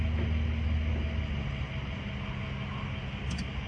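Steady low hum with a couple of steady low tones that drop out partway through, and a faint click near the end, while a Tesla V2 Supercharger connects to the car and charging has not yet started.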